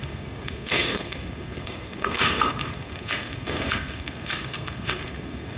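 A plastic egg-shaped slime capsule snapping open with a sharp click about a second in. It is followed by about half a dozen short crackling pops as the soft slime is squeezed out and pressed down into a tray of beaded, glittery slime.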